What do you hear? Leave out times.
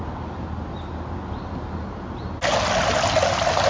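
Hot spring water gushing and splashing steadily from a spout into an outdoor bath.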